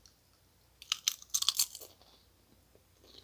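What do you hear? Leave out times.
Biting and crunching a Lay's Sour Cream & Onion potato chip.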